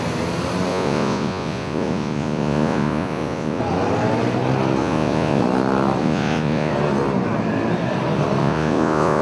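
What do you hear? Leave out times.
Honda CB250R's single-cylinder engine, fitted with an aftermarket silencer, revving up and dropping back again and again in short bursts of throttle as the bike is flicked through tight turns.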